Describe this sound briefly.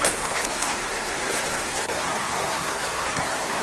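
A stream running steadily.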